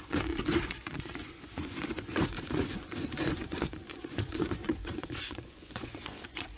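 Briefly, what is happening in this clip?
Hands handling the plastic glove box and dashboard trim of a car: a run of irregular clicks, rattles and rubbing, with a few sharper knocks.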